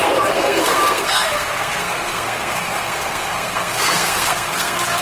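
Meat sizzling and crackling on a tabletop gas yakiniku grill, with fat flaring up in the flames under a steady hiss. There is a sharp click about a second in.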